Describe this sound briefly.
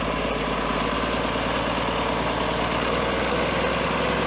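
John Deere 4630 tractor's 6.6 L six-cylinder diesel engine running steadily.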